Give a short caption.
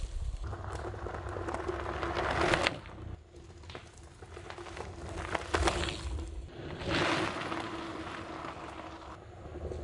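Gravel bike tyres crunching over dry leaves and dirt on a forest singletrack, rising and falling in several swells as the bike rolls past close to the ground.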